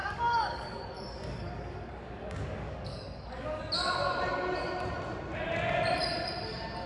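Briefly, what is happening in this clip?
Basketball game in an echoing gym: the ball bouncing on the hardwood court, with players and spectators calling out.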